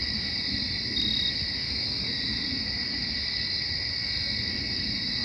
Soundscapes > Nature
Backyard cicadas
Cicadas, nighttime critters, and other evening noises from my backyard in Ann Arbor, MI. Recorded on my iPhone 15 Pro and edited in Logic Pro X.
field-recording, cicadas, summer, insects